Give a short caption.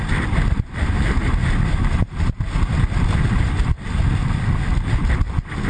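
Skeleton sled's steel runners sliding fast down an iced track, a loud steady rush of runner scrape and wind over a microphone riding on the sled, with brief dips in level throughout.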